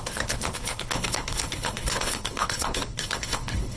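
Deck of tarot cards being shuffled by hand: a quick run of crisp card flicks that thins out and stops about three and a half seconds in.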